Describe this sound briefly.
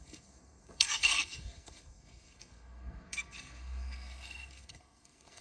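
Steel kebab skewers and a knife clinking and scraping against each other and a wooden board, with a few sharp clinks standing out now and then.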